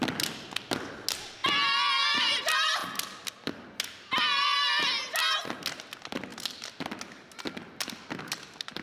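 Step team stepping: a rapid run of sharp foot stomps and hand claps on a hardwood gym floor, with two drawn-out shouted calls from voices about one and a half and four seconds in.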